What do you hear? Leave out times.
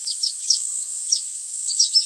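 Baya weavers chattering in fast runs of high-pitched chirps, over a steady high-pitched insect buzz.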